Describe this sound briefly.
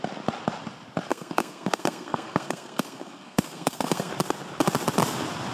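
Display fireworks firing.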